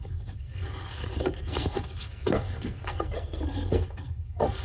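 Sheets of patterned scrapbook paper being handled and shifted against each other, with soft rustling and small clicks and one sharp tap about halfway through.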